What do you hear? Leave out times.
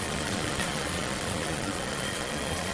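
Mysore bondas deep-frying in a large iron kadai of hot oil: a steady rumbling hiss, with a few sharp clicks of the metal slotted ladle against the pan.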